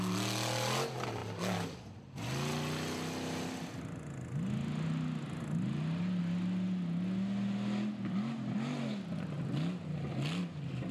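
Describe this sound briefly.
Rock bouncer buggy's stroked LS V8 engine revving hard and unevenly as it races over a dirt track, its pitch climbing and dropping again and again.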